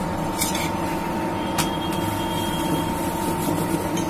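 A 24-volt battery-powered induction cooktop running under an iron tawa, with a steady hum and a constant whine. A few short clicks and knocks come over it.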